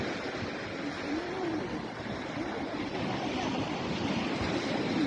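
Surf breaking steadily on a sandy beach, with strong wind buffeting the microphone.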